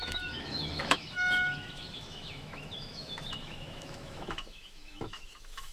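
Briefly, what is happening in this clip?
Birds chirping and singing steadily.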